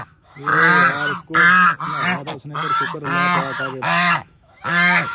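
Domestic geese honking: a rapid series of short, harsh honks with brief gaps and one longer pause near the end, as a goose stretches its neck low toward a reaching hand in a threat posture.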